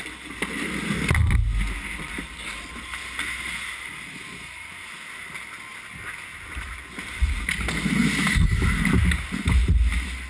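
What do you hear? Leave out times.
Ice hockey play heard from inside the goal: scattered sharp clacks of sticks and puck and heavy low thuds of the goalie's pads and skates on the ice close by, over a steady rink hum.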